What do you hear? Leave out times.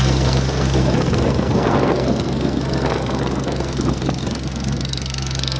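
Boat engine running at a steady pitch.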